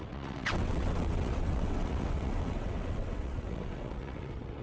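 A sudden loud boom about a second in, followed by a long deep rumble that slowly fades.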